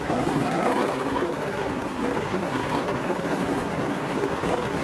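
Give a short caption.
Steady rush of wind and running noise from a moving passenger train, with wind buffeting the microphone held out of the carriage window.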